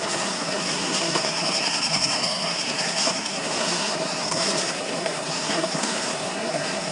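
Winch running steadily as it hauls the tilting antenna tower up on its rope: a steady mechanical hum with a constant whine.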